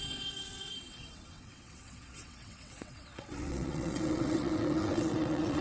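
A vehicle horn gives a steady blare for about a second. After a quieter stretch, the diesel engine of a JCB 3DX backhoe loader comes in loud about halfway and runs steadily as it works the soil.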